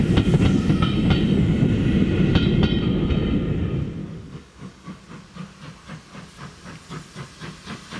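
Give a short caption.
Coaches of a passing train rumble and clatter over the rail joints, with high squealing from the wheels.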